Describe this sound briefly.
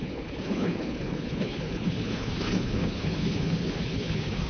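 Metro-North commuter train passing the platform at speed.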